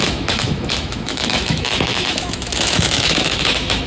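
Fireworks going off: a string of sharp cracks and bangs over a hissing crackle. The loudest bangs come right at the start and again just before the end.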